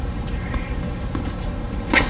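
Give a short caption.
Tennis balls struck by rackets and bouncing on a hard court during a doubles rally.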